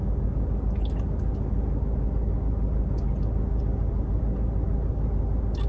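Steady low background rumble with a few faint clicks and taps.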